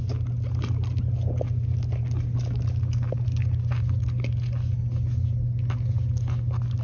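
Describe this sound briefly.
Week-old French bulldog puppies suckling at their mother: a dense, irregular run of small wet smacking clicks, over a constant low hum.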